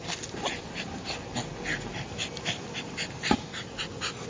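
American Eskimo dog panting rapidly, about four or five quick breaths a second, with a sharp short sound about three and a half seconds in and a louder one near the end.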